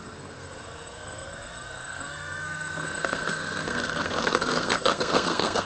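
The FMS Ranger 1220 RC plane's electric motor and propeller spooling up for takeoff: a whine rising in pitch over about three seconds, then holding steady and getting louder at full throttle as the plane rolls away. A gusty rushing noise with crackles joins in during the second half.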